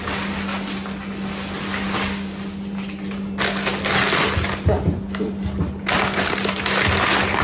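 Brown kraft packing paper crinkling and rustling as a candle is pulled out of it, quieter at first and louder and choppier from about halfway through.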